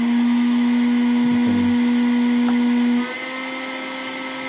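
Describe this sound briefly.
The fan of a homemade heat-gun coffee roaster starts up and runs with a steady motor hum and whine.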